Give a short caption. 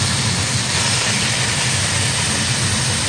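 Ground nilgai meat sizzling in hot canola oil in a stockpot as it is stirred, a loud steady hiss.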